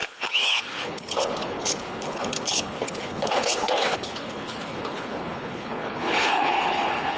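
Small steel valve-train parts clicking and clattering as roller cam followers (rocker arms) are lifted out of a BMW cylinder head by gloved hands, with a louder clatter about three seconds in and a second-long scraping noise near the end.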